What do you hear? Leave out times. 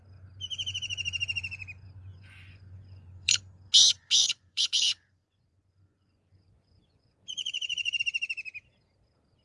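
Black francolin (kala teetar) calling repeatedly.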